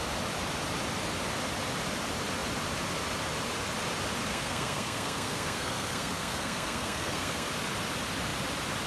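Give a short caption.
Waterfall and whitewater rapids pouring over boulders.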